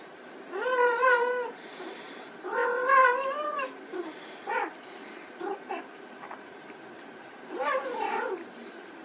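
Persian kitten meowing: three drawn-out meows of about a second each, their pitch wavering, with a few short calls in between.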